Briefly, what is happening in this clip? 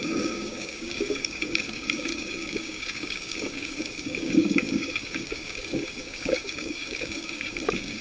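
Underwater sound picked up by a camera in a waterproof housing.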